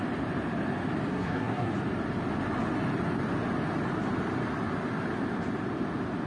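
Heavy surf breaking on a rocky shore: a steady, dense rush of waves with no clear gaps between them.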